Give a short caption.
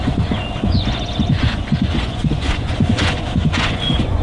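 Hoofbeats of a horse cantering across grass.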